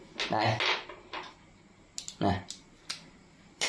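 Self-adjusting locking pliers clamping onto a steel hex nut: a few light metal clicks in the second half, then one sharp click near the end as the jaws lock onto the nut.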